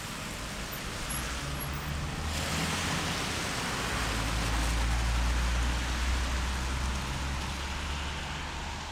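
Steady rain, with a motor vehicle passing on a wet road: a low engine rumble and tyre hiss that build from about half a second in, peak around the middle, and fade near the end.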